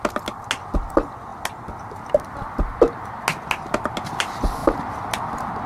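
Hoofbeats of a pony and a horse walking on dry, hard-packed dirt: irregular sharp clicks and knocks, a few of them with a dull thud, over a faint steady hiss.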